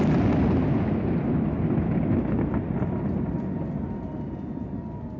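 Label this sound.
fireworks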